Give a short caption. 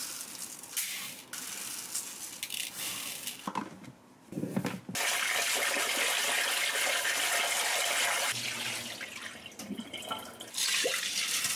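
Rice being prepared in a cooker's inner pot.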